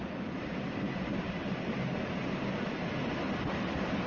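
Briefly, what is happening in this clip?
Narrow-gauge passenger train running past close by: the wheels clatter over the rail joints and the carriages rattle.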